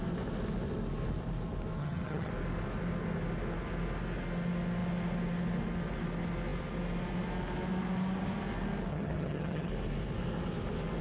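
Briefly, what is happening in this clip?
Stinger-class race car engine heard from inside the car, running hard around a dirt oval.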